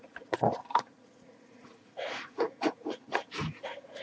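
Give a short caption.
Hands handling a cardboard figure box and its packaging: scattered light taps, scrapes and rustles.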